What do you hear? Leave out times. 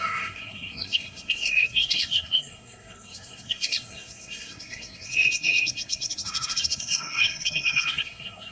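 Several small birds singing and calling.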